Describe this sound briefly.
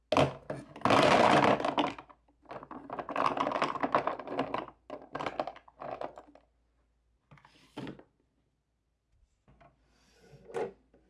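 Pens, markers and plastic drawers and trays being handled, clattering in repeated bursts of clicks and rattles with quiet gaps between.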